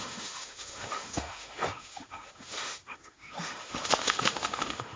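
Dog whimpering, with crackling rustle of dry grass and reeds that is loudest about four seconds in.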